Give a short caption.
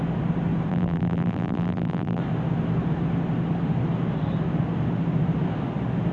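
KiHa 75 diesel railcar's engine idling steadily while the train stands at a platform, a constant low hum.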